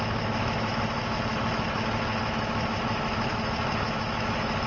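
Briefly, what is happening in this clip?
Mercedes-Benz MBE900 6.4-litre inline-six diesel engine of a Freightliner M2 truck idling steadily.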